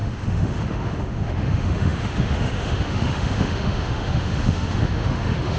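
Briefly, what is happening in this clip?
Wind buffeting the microphone with a low, uneven rumble, over a steady rush of surf.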